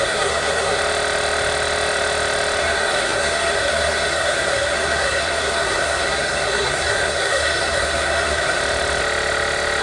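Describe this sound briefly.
Parkside PMK 150 A1 portable tyre compressor running while it pumps air into a car tyre: a loud, steady motor-and-piston hum.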